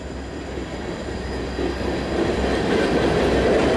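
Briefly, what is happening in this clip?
Air horn of a CN SD70M-2 diesel locomotive blowing two long blasts.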